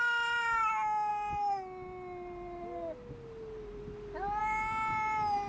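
Two cats yowling at each other in a quarrel, in long, drawn-out calls that overlap, one voice higher than the other, each call sliding slowly down in pitch. The loudest pair fades out about two and a half seconds in, and a second pair of yowls starts just after.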